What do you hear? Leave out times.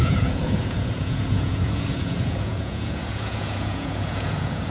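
Nissan Patrol Y60's TD42 4.2-litre straight-six diesel running steadily at low revs as the truck drives down and away across open ground.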